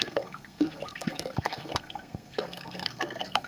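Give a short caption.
A thin stream of water pouring into a container of water, splashing and bubbling in quick, irregular plops.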